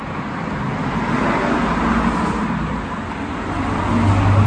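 Triumph Speed Triple 1050 S's three-cylinder engine running through aftermarket SC racing exhausts, a steady low rumble that swells to its loudest about four seconds in.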